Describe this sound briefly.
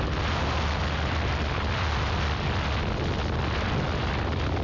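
Heavy, steady wind rumble on the microphone of a motorcycle running at top speed, with the bike's engine under it.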